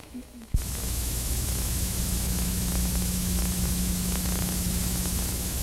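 Steady static hiss with a low electrical hum from an old videotape recording, starting with a sharp click about half a second in where the recording cuts over.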